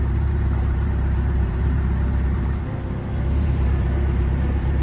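Narrowboat's inboard diesel engine running steadily at cruising revs, a low even rumble heard from the stern, with a brief drop in level about three seconds in.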